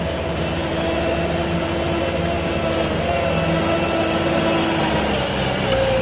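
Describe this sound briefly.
Gehl SL 5640 skid steer loader's diesel engine running at working speed.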